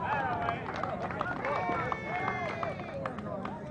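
Several voices of players and spectators at a softball game calling and shouting over one another, with a few short clicks among them.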